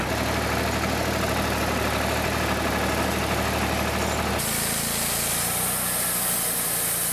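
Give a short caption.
Small farm tractor's engine running steadily while it works a front loader, its speed shifting a few times.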